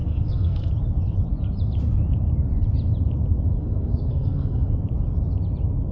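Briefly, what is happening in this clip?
Small birds chirping, many short calls one after another, over a steady low rumble.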